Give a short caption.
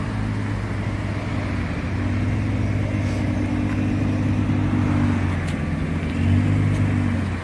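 Nissan GT-R (R35) twin-turbo V6 running with a steady low drone.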